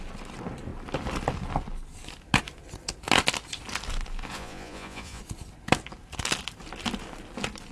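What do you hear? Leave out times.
Gym chalk blocks and their packaging being handled: irregular crinkling and crunching, broken by many sharp crackles.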